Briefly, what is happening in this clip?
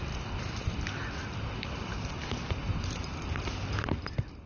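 Street background noise picked up by a handheld phone while walking, with scattered clicks and light handling knocks.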